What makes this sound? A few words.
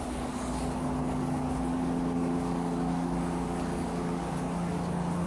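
engine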